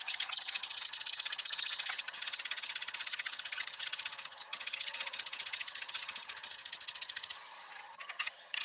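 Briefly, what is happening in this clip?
Flat steel hand file rasping over wood in long back-and-forth strokes.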